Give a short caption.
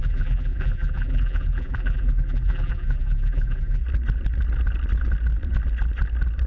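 Mountain bike descending a rough dirt singletrack, heard from a camera mounted on the bike or rider: a heavy, steady low rumble with constant rattling ticks as the tyres run over the trail.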